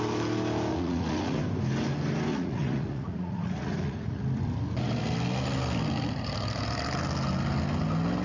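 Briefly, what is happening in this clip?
Pickup truck engines revving hard as the trucks power through deep mud, the pitch climbing and dropping again and again, over the hiss of spinning tyres churning mud.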